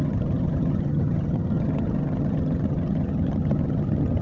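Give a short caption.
Triumph Scrambler 1200 XC's parallel-twin engine running under way, heard from the rider's seat.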